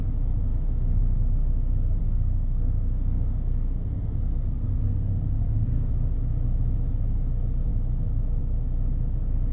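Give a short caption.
Car driving on a highway: a steady low rumble of tyre and engine noise, with a faint steady hum on top.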